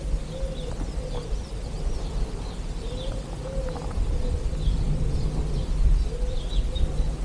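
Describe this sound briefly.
Dawn chorus.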